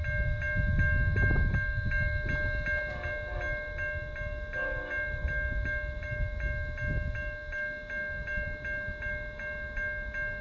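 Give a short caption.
Level-crossing bell ringing steadily while a VIA Rail GE P42DC-hauled passenger train approaches, sounding its horn in the grade-crossing pattern.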